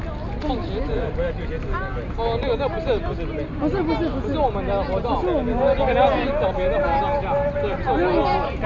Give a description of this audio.
A group of young people through a network awareness, Nearly six million people participated in the call for protest march, Taiwan's well-known writers and directors involved in protests and speeches, Binaural recordings, Sony PCM D50 + Soundman OKM II